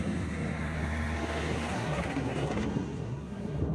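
A big truck passing close by on the road, loud: a low engine hum that fades about halfway through while a rush of tyre and air noise builds.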